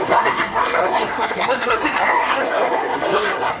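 A group of women chattering and laughing all at once, many voices overlapping, with a voice calling out "down" near the end.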